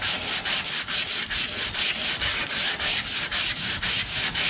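220-grit sandpaper on a hand sanding block rubbing back and forth over dried body filler glaze on a car's deck lid. Quick, even strokes of about four to five a second, each a dry scratchy hiss.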